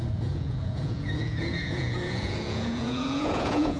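Classic Chevrolet Opala sedan doing a burnout: the rear tyres squeal over the loud engine, and the revs climb about three seconds in.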